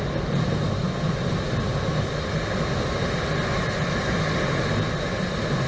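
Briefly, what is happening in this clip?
Steady flight-deck noise of a Boeing 737 taxiing: an even hiss and low rumble with a few high, steady tones held throughout.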